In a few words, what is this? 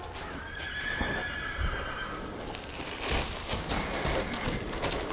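horse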